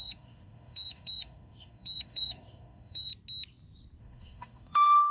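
A DJI Air 2S drone's remote controller beeps in quick pairs, about one pair a second: its return-to-home alert. A low rumble of background noise runs underneath. About four and a half seconds in, a single loud ringing chime strikes and rings on, then cuts off abruptly.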